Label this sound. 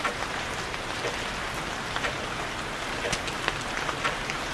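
rain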